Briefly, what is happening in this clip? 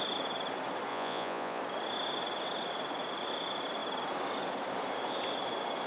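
Steady, high-pitched drone of insects.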